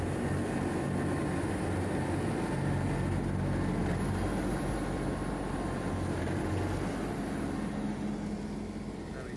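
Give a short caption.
JCB Fastrac tractor running under load, driving a front-mounted, direct-driven Major rotary mower that chews through a wet quadrant bale of wheat straw.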